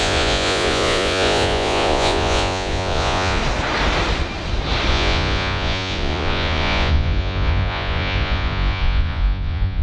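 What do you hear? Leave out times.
Boeing 727 tri-jet on landing approach with gear down.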